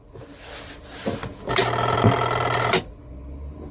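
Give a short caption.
Compact portable washing machine's electric motor humming steadily, with scattered sharp clicks.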